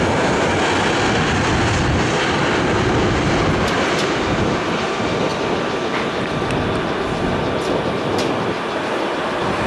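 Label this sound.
jet engine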